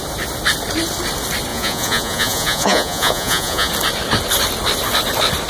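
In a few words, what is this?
dog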